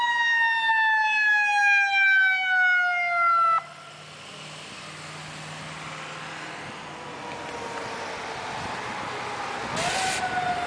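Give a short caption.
Emergency vehicle siren wailing.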